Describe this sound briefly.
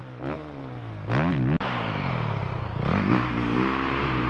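Motocross dirt bike engine revving hard and easing off over and over as it is ridden around the track, its pitch rising and falling, with a few brief drops where the throttle shuts.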